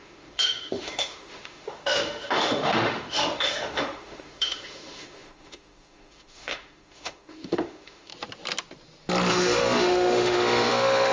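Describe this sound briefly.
Clinks and knocks of cups and espresso-machine parts being handled.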